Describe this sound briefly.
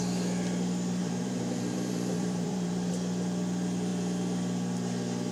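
Hobart commercial dishwasher in power-down mode draining its tank: a steady motor hum from the machine, with water running out through the drain hose.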